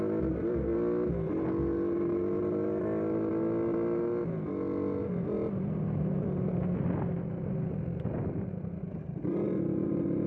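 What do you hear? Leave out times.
Single-cylinder four-stroke engine of a souped-up 1996 Honda Titan 125 motorcycle under way. Its pitch climbs as it accelerates, drops, and climbs again several times as the rider works through the gears.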